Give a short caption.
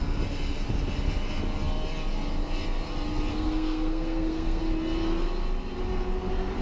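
BMW E92 M3's 4.0-litre V8 with an aftermarket X-pipe exhaust running hard at track speed, heard from inside the cabin: its pitch climbs under acceleration and drops off several times as it shifts and slows, over steady tyre and wind noise.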